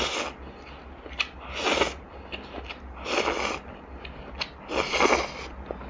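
Instant noodles slurped off chopsticks four times, each a loud sucking hiss of about half a second, with small wet chewing clicks in between, close-miked.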